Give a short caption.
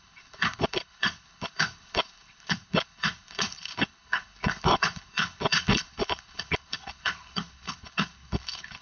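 Gransfors Bruk Large Swedish Carving axe hewing a split cherry spoon blank on a chopping block.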